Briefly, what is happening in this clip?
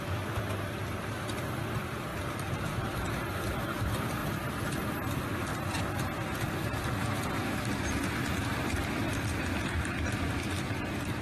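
00 gauge model freight train of tank wagons running along the track: a steady running noise of wheels on the rails, with scattered light clicks.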